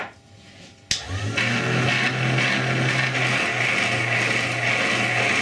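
Homemade powered sharpening machine starting with a click about half a second in, then running with a low motor hum under a steady abrasive hiss as a blade is honed freehand on its sandpaper-faced wheel.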